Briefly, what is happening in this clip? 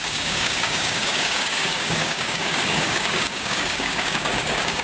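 Light dump truck unloading rocks: a steady hiss and rumble of rock and soil sliding out of the tipped bed, with the truck's engine running to work the hoist.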